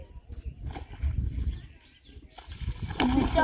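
Water splashing near the end as a hooked rohu thrashes at the surface, with a loud call falling in pitch over it. A low rumble runs underneath.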